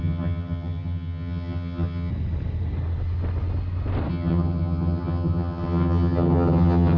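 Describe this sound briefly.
Heavy wind noise on the microphone of a camera on a moving motorcycle, over the low, steady running of the bike's engine.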